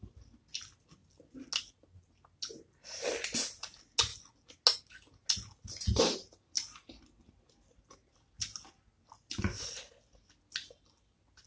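A person chewing a mouthful of rice and chicken curry close to the microphone, in irregular bursts of chewing and mouth clicks with short pauses between.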